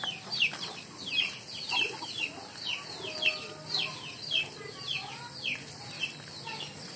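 Chicks peeping: a steady run of short, high chirps that fall in pitch, about three a second.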